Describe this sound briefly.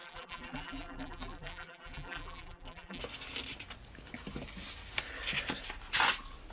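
A fingertip rubbing soft pastel into textured paper, blending and softening the colour with quick back-and-forth strokes.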